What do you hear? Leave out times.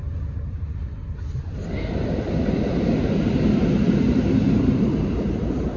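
Steady low cabin rumble inside a Scania K440IB double-decker coach.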